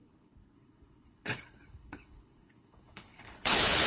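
Soft room noise with a few faint clicks and rustles and one sharper short sound about one and a half seconds in. Near the end a loud burst of static hiss cuts in and stops abruptly.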